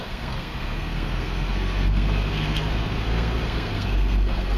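Truck driving, heard from inside the cab: a steady low engine hum with road and wind noise.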